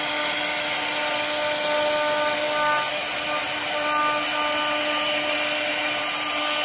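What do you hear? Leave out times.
CNC router with twin 4.5 kW water-cooled spindles carving a relief into an MDF panel. The spindle runs at a steady pitch under the hiss of the bit cutting, and the hiss brightens and dulls a few times as the toolpath changes.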